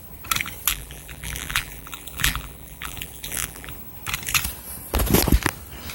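Close handling of a die-cast Matchbox toy fire truck: a few sharp clicks and taps, then a denser cluster of clicks and rubbing about five seconds in.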